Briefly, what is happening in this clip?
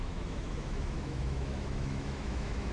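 Steady roar of outdoor noise with a low rumble and no single event standing out: tyres on a wet road and distant jet engines at the airport in the rain.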